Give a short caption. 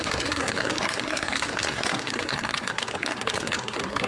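Steady outdoor din with a continuous low rumble and some held tones.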